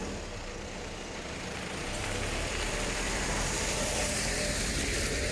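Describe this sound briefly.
A Mitsubishi ute drives past on a gravel track.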